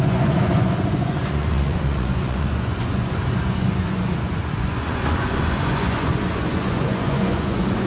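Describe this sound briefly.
Road traffic going by.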